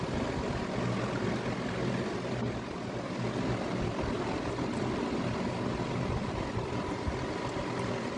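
Steady mechanical hum of a running motor over a noisy background, with a single sharp click about two and a half seconds in.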